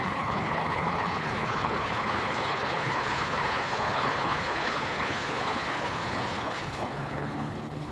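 Chizu Express HOT7000-series 'Super Hakuto' diesel multiple unit passing at speed: steady noise of wheels on rails and running diesel engines, easing off about six and a half seconds in as the train moves away. A low steady hum comes in near the end.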